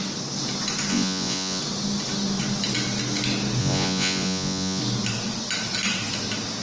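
Scattered light clicks and metallic clinks of rope-rescue hardware and rope being handled while a prusik hitch is tied onto the main line, over a steady low hum.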